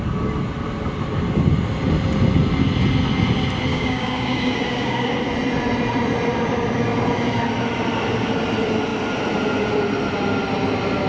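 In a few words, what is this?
train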